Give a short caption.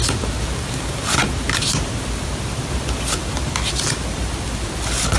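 Tarot cards being handled: a handful of faint snaps and taps of stiff cardstock as single cards are drawn from a fan and laid onto the front of the deck.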